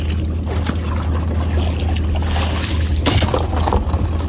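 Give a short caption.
Small boat's outboard motor running steadily at idle as the skiff creeps along a crab trotline. A few brief knocks or splashes break in.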